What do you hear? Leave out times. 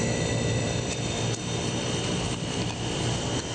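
Steady mechanical hum from a running machine.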